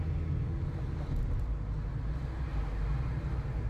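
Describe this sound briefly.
A car being driven.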